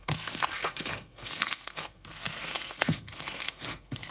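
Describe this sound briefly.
Slime being pressed, squeezed and stretched by hand in a metal bowl, giving dense, rapid crackling and crinkling pops with only brief pauses.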